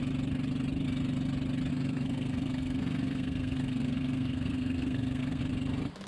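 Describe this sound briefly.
Outrigger boat's engine running at a steady pace, heard from on board.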